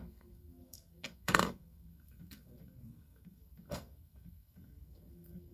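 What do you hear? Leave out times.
Hard objects being handled while a child mannequin is dressed.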